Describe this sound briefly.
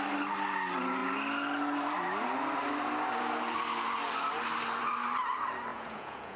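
BMW 3 Series drift cars sliding with engines revving up and down hard and tyres squealing, several engine notes rising and falling over one another.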